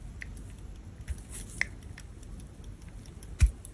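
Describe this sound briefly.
Rapid, steady ticking of the verge escapement of a circa 1760 Pierre Michaud verge fusee pocket watch, running with its movement exposed. Gloved handling of the silver case adds a few soft knocks and rubs.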